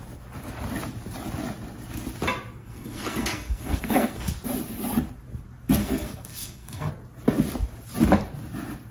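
Handling noise as a varsity jacket is pulled out of a cardboard box packed with shredded paper filler: fabric and paper rustling and rubbing in irregular bursts, with a few sharper bumps in the second half.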